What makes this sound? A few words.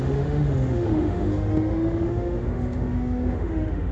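train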